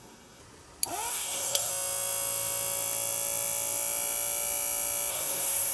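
Magic Bullet blender's brushed motor, run bare on a 24-volt DC power-tool battery, clicks on about a second in and spins up with a rising whine. It then runs steadily at about 3,500 RPM, with a brief click shortly after it starts.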